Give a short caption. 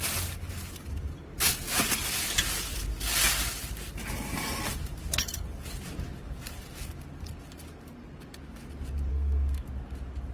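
Hands working at a water pump's terminal box and electrical cable.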